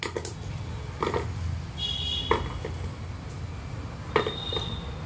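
Raw potatoes dropped one at a time into an aluminium pressure cooker, each landing with a short knock, about six in all, over a steady low hum.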